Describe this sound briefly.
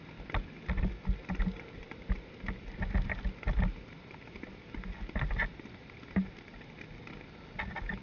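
Underwater camera housing picking up irregular muffled low thumps and knocks as water moves it.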